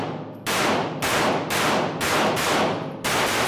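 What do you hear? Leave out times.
A fast string of pistol shots, each ringing back off the concrete walls of an indoor range.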